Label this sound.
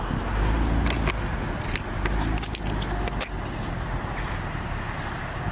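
car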